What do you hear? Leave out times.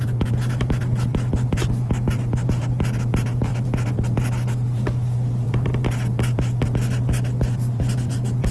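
Stylus tip tapping and scraping on a tablet's glass screen during handwriting: a quick, irregular run of small clicks, over a steady low hum.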